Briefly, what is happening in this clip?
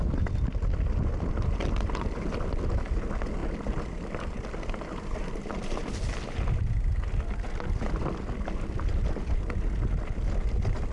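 Wind buffeting the microphone over the continuous rumble of a mountain bike riding a rough trail, with frequent small rattles and knocks from the bike.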